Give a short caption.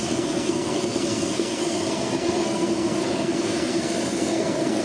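MD 902 Explorer twin-turbine helicopter running on the ground, its main rotor turning, with a thin high turbine whine over the rotor noise.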